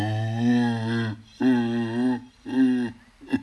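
A man's drawn-out vocal groans, held on a steady low pitch: one long one of over a second, then two shorter ones and a brief one near the end.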